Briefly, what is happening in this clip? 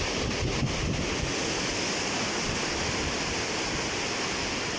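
Churning floodwater rushing out below the Chao Phraya Dam's gates in a steady roar, the dam releasing a very large flow.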